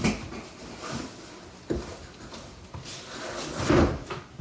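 A long boxed sword being slid out of its cardboard shipping carton: cardboard scraping and rubbing with a few knocks, the loudest about four seconds in.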